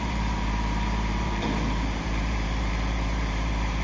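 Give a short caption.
Kubota compact tractor's diesel engine running steadily while the front loader bucket is lowered and tilted down.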